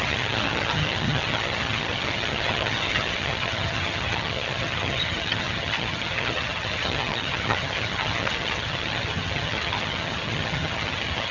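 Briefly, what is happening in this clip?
Heavy rain falling steadily on broad banana leaves and open water, over a faint steady low hum.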